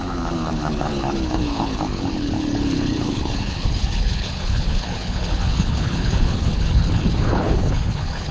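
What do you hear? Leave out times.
An 80cc two-stroke motorized-bicycle engine (Zeda PK80 kit) running under load as the bike is ridden.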